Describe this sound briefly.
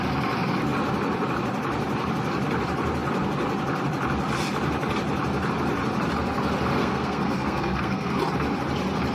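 Portable concrete mixer's engine running steadily while the drum turns.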